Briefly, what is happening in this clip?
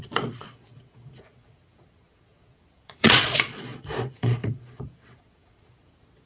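Staple gun driving staples into pine Layens frame bars, where the staples will guide the frame wire.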